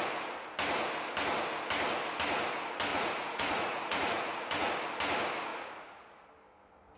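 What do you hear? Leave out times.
Gunshots echoing in an indoor shooting range.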